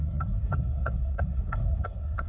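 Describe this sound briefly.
Truck cab interior at motorway speed.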